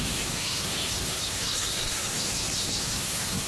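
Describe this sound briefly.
Woodland ambience: birds singing short, high, repeated phrases over a steady outdoor hiss and low rumble.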